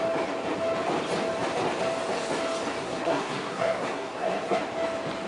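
Seibu 30000 series electric train rolling slowly past the platform as it pulls out. Its wheels clack over the rail joints about once a second, with a steady tone running through the rolling noise.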